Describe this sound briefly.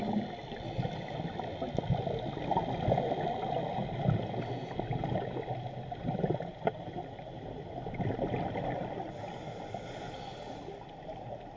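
Muffled underwater rushing and gurgling bubbles picked up through a GoPro's waterproof housing on a scuba dive.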